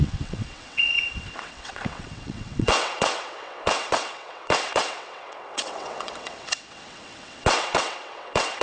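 A shot timer beeps once, briefly. A Sig P226 9mm pistol then fires a string of shots in quick pairs, stops for about two seconds during the reload, and fires six more shots in three quick pairs.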